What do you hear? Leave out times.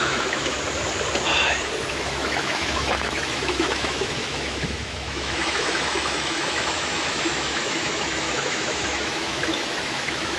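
Steady rushing of a mountain creek and waterfall.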